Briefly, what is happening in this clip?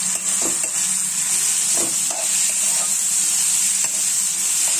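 Fenugreek leaves and tomatoes sizzling steadily in a metal kadhai while a metal spoon stirs and scrapes them against the pan, with scattered light clinks of spoon on pan.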